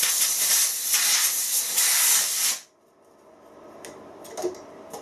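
Compressed-air blow gun hissing in one long blast, swelling and dipping slightly, then cutting off suddenly about two and a half seconds in. It is blowing cleaner out of the bore of a chuck back plate casting before a bushing is pressed in. A few faint clicks of handling follow near the end.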